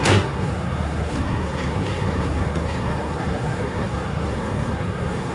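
Two sharp clattering knocks, about a third of a second apart, as utensils are handled at a juice-bar sink, then a steady background rumble.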